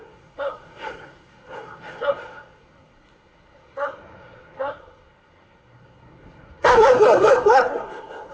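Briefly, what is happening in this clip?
A dog barking over and over at a reared, hooded cobra.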